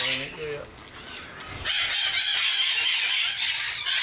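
A flock of juvenile Congo African grey parrots squawking and chattering together in a harsh, dense chorus. It drops back about half a second in and picks up again just before two seconds.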